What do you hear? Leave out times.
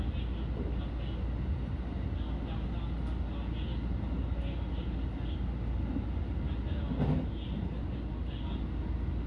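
JR Central 313 series electric train running along the track, heard from the cab: a steady rumble of wheels on rail.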